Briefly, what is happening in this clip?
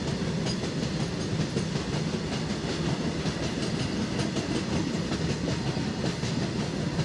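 Loaded BOXN open freight wagons rolling past, the steady noise of steel wheels running on the rails.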